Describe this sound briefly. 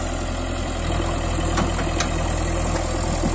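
JCB 3DX backhoe loader's diesel engine running steadily while its backhoe arm digs soil.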